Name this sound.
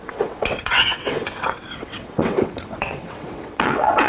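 dishes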